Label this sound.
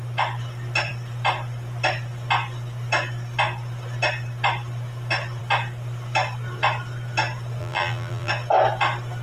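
clock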